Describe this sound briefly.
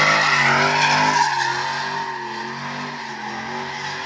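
Chevrolet Silverado pickup doing donuts.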